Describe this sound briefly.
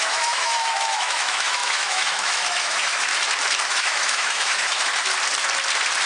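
A crowd applauding, the clapping starting suddenly and holding steady throughout.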